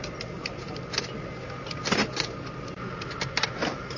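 Irregular metallic clicks and clinks of a long socket wrench and hand tools working on bolts at the connecting-rod caps of a diesel engine block, over a steady low hum.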